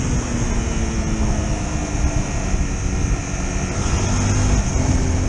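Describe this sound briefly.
Single-cylinder motorcycle engine under way, its note rising and falling several times as the rider works the throttle and gears, over a steady low wind rumble.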